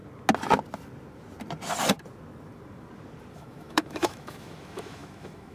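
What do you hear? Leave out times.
Clicks and knocks of a car's plastic interior trim being handled: storage-bin lids and latches opening and shutting.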